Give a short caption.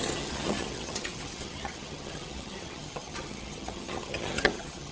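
Scattered metallic clicks, scrapes and knocks of a screwdriver prying at the crimped aluminum tabs of a car radiator's plastic end tank, and of the radiator being handled.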